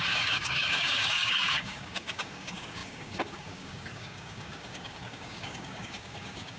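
A small hand-held jar or container being worked: a rough rasping scrape lasting about two seconds, then a single sharp click about a second and a half later.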